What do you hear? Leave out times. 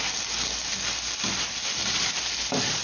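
Meat browning in hot oil in a cooking pot: a steady sizzle, with a few light knocks.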